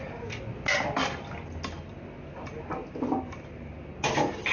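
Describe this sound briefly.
A metal utensil clinking against a steel bowl while potato strips are fished out of ice water, with water splashing and dripping.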